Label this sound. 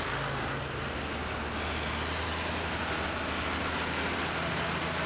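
tractor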